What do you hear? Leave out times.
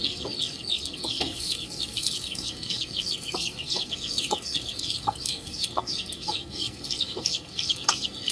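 Chickens cheeping high and fast, a rapid run of short repeated calls.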